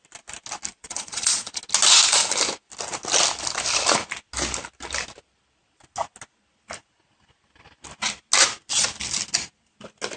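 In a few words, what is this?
packaging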